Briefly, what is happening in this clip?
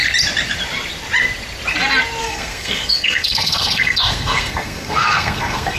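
Birds chirping and calling in repeated bursts of short notes, several voices overlapping.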